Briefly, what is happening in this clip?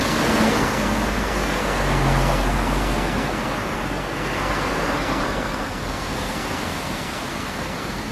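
Yamaha XJR400R's air-cooled inline-four engine idling steadily through a WR'S carbon-fibre slip-on silencer: a low exhaust rumble under a steady hiss.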